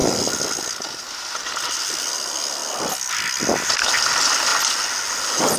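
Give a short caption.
Mountain bike riding down a rough dirt and rock trail: the bike rattles over the bumps.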